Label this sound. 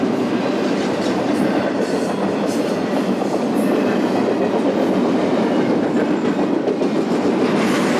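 freight train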